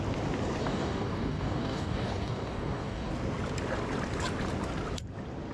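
Steady rush of wind on the microphone and river water flowing along a rocky bank, with one sharp click about four and a half seconds in, after which the rush briefly drops.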